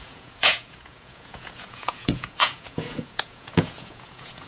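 Plastic clips of a Hudl 2 tablet's back case snapping into place as it is pressed closed: a series of about seven short, sharp clicks, the loudest just over half a second in and several more close together in the second half.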